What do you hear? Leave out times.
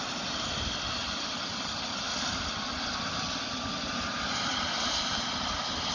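Eurocopter EC135 air ambulance helicopter starting up.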